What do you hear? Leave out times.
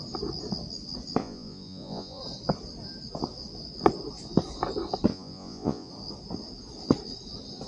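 Night insects trilling steadily on one high pitch.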